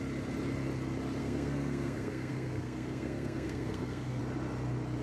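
A four-wheeler (ATV) engine running at a steady pitch while being ridden, heard from the rider's seat.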